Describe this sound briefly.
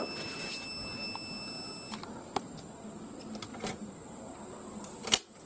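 Fujikura 22S fibre-optic fusion splicer being worked by hand: sharp clicks and snaps of its lid and fibre clamps as the fibre is loaded and handled.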